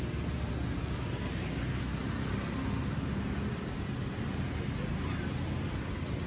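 Motor vehicle traffic, a steady low engine rumble.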